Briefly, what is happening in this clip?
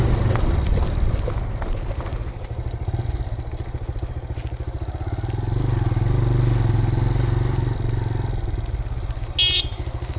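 Motorcycle engine running under way with road and wind noise.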